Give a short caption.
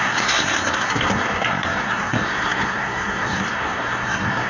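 Kick scooter's small wheels rolling over wet tarmac.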